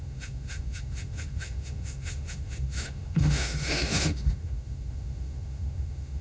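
Paintbrush scratching on canvas in quick short strokes, about five a second. Then a louder scrape of about a second as the canvas is turned on the cardboard work board, with a bump at the start and a knock as it settles.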